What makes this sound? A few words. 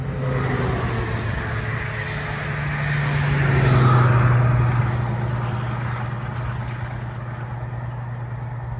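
diesel railcar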